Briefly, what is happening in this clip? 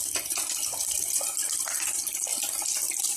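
Heavy storm rain falling, a dense hiss of countless drops.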